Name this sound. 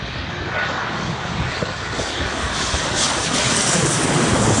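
jet airliner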